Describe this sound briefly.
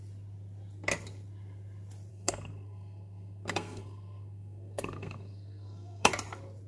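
A metal spoon clinking against a glass mixing bowl and a metal cake tin while thick cake batter is scooped and dropped in dollops.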